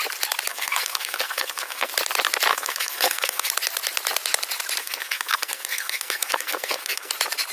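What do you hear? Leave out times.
Footsteps crunching on a leaf-strewn, stony trail during a steep uphill climb: a dense, irregular crackle of dry leaves and grit underfoot.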